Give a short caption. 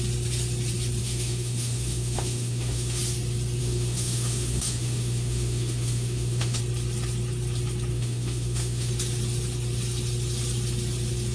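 Sausages sizzling steadily as they fry in a frying pan.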